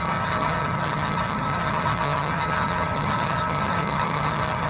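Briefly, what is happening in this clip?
Floatplane engine and propeller droning steadily, heard from inside the cabin while the plane taxis on the water.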